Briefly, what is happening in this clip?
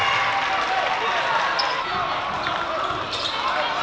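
Live sound of a basketball game in a gym: many voices of players and spectators calling out, with a basketball bouncing on the hardwood court. The voices swell louder at several points.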